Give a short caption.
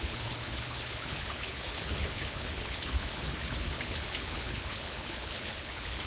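Heavy rain falling steadily, with many individual drops hitting the ground.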